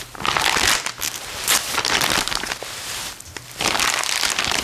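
Plastic crinkling and rustling in irregular bursts as it is handled. There is a lull about three seconds in, then the rustling picks up again and runs on steadily.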